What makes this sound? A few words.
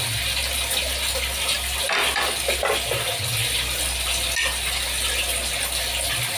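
handling noise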